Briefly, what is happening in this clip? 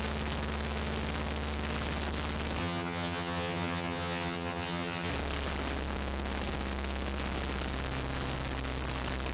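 Piper Super Cub's engine and propeller heard from inside the cockpit: a loud, steady drone that overloads the microphone.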